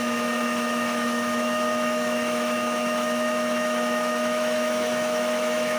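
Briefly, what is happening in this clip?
Emsan electric stand mixer running at high speed, its whisk beating egg yolks and sugar into a foam: a steady motor whine that holds one pitch throughout.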